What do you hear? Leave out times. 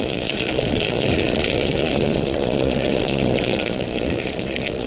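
Mountain bike riding down a gravel singletrack.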